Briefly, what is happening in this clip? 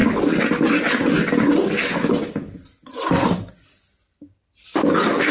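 Spoon stirring thick dosa batter in a steel bowl: a steady wet churning and scraping.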